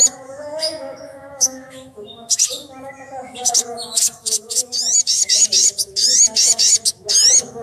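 Olive-backed sunbird singing: high, sharp chirps and quick sweeping whistled notes, scattered at first, then a fast run of rapid trilled phrases through the second half.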